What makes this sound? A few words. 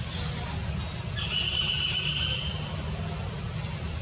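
animal call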